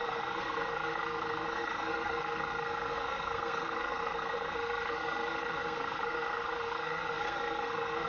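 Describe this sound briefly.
Small bench drill's motor running steadily at a constant pitch while a fine bit drills bolt holes through a small cast-iron cover plate.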